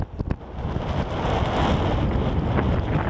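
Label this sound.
wind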